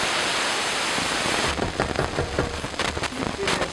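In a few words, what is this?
stirring spoon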